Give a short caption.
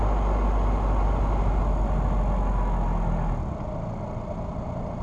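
Car engine and road noise picked up by a hood-mounted camera while driving.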